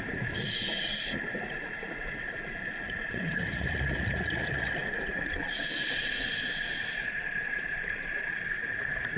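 Scuba diver's regulator breathing, heard underwater: two hissing inhalations about five seconds apart, with bubbling exhalations rumbling between them, over a steady high tone.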